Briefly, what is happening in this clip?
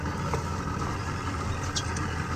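A boat's engine idling with a low, even drone, with a couple of faint ticks over it.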